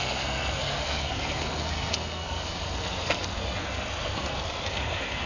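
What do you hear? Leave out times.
Aristocraft G-scale Eggliner motor car running along outdoor track, pulling a boxcar and caboose: a steady running noise from its motor and wheels, with three sharp clicks.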